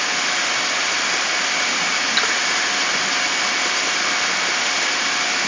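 Steady, even background hiss with a faint constant hum, the recording's noise floor between narrated lines; nothing else happens.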